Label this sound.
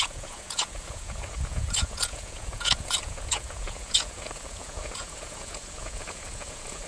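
boiling water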